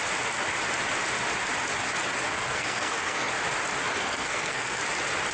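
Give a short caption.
Heavy rain falling steadily on corrugated roof sheets and a puddled yard, an even hiss that does not let up.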